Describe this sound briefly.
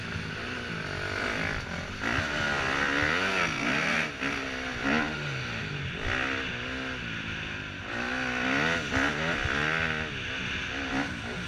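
KTM 250 dirt bike engine ridden hard, revving up and dropping back over and over as it accelerates and shifts through the gears.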